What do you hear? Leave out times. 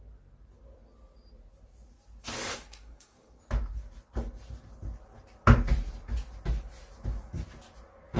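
Kitchen handling noises while a baking tray is dusted with flour.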